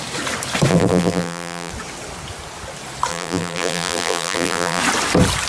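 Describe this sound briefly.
Kayak paddling: paddle strokes splashing and dripping in the water, with scattered knocks.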